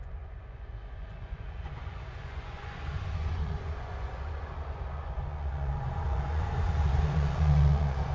landfill site, traffic heard in a manhole. the air is full of bad smell. waiting for the bus to escape.
(SD702, DPA4060)